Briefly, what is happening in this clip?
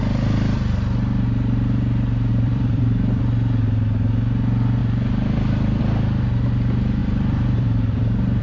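ATV engine running at a nearly steady pitch while riding along a trail.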